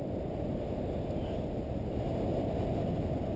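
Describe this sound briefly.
Airflow buffeting a paraglider pilot's camera microphone in flight: a dense, low rumbling rush that swells in gusts.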